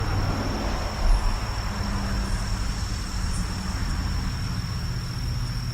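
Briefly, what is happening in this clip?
Crickets trilling in one steady, unbroken high note over a low hum.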